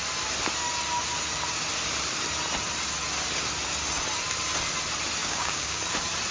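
Sawmill band saws running and cutting planks: a steady hissing noise with a few faint clicks and knocks.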